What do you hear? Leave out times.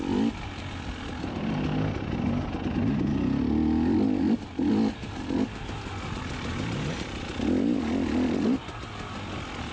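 2019 KTM 300 XC-W TPI's fuel-injected two-stroke single-cylinder engine being ridden on a dirt trail, its pitch rising and falling over and over as the throttle is worked, with several short drops where the throttle is closed.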